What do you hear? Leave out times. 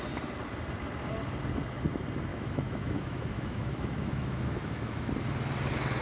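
Motorcycle engine running steadily under way through city traffic, with road and wind noise.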